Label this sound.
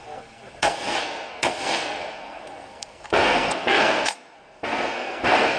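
gunshot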